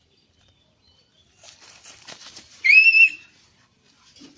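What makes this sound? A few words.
puppy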